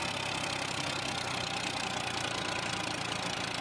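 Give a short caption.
Al-Ghazi tractor's diesel engine running steadily under load while it drives a wheat thresher, the thresher's whirring mixed in with the engine.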